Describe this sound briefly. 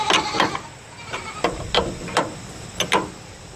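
Compressed-air blow gun blasting chaff and dust out of a hay baler's knotter.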